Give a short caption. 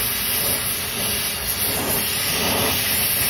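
Acetylene brazing torch flame hissing steadily as it heats copper tubing to unbraze the stubs, with a few faint knocks along the way.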